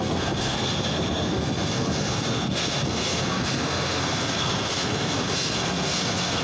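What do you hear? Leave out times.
Steady ride noise from inside a moving auto-rickshaw: its motor running and the road rumbling.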